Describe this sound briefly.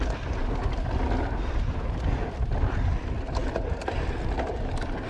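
Wind buffeting the camera's microphone over the rumble of an electric mountain bike's tyres on a rough dirt trail at speed. Frequent knocks and rattles from the bike run throughout.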